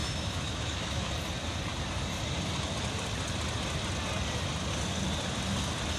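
Diesel-electric locomotive's engine running with a steady low rumble as it hauls a passenger train in, with a thin steady high tone above it.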